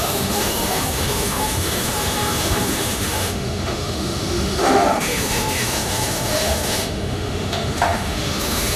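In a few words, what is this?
angle grinder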